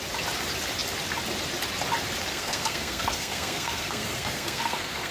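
Steady rain falling, an even hiss with many single drops ticking close by.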